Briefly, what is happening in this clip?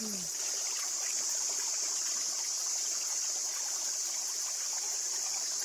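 Spring water trickling steadily through a small muddy channel in the grass, a continuous hiss with no breaks.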